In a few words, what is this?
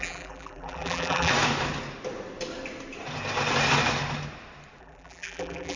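braiding machine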